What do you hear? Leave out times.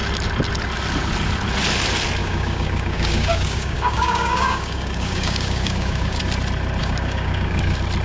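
Small farm tractor's diesel engine running steadily while it works a hydraulic sugarcane grab loader, with occasional short clanks.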